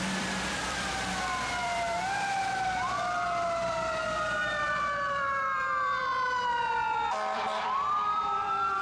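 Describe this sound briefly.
The siren of a 2021 Spartan Gladiator/Smeal fire engine wailing on a call, its rising and falling sweeps overlapping.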